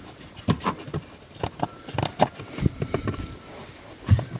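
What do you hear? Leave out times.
A charcoal cabin air filter being handled and pushed into its plastic housing under a Peugeot 407's dashboard.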